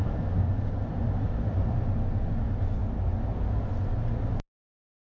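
Steady low engine rumble of a moving vehicle, cutting off suddenly about three-quarters of the way through.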